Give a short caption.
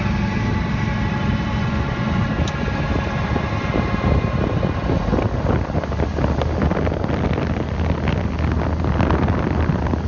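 Cessna 172 Skyhawk's piston engine and propeller running at low power, heard from inside the cockpit with wind noise, through the last of the approach and the landing.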